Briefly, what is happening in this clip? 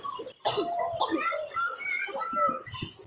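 Several people's voices talking in the background, with no clear words.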